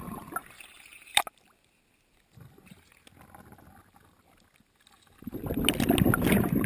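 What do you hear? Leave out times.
Scuba diver breathing through a regulator, heard underwater.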